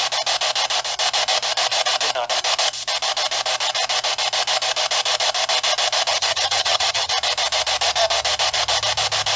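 Choppy static hiss from a small handheld portable speaker, pulsing rapidly and evenly many times a second, like a radio sweep: the noise an EVP session listens through for spirit replies.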